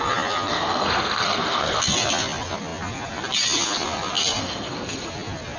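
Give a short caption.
Small toy car clattering down off a wet concrete ledge.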